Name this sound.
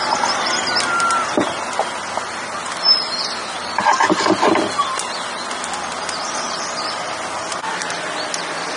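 kitchen utensils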